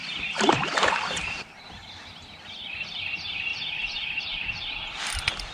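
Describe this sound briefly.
Birds calling steadily in the background.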